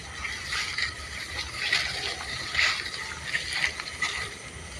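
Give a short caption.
Insects chirping steadily in the night, with scattered sharp clicks and knocks.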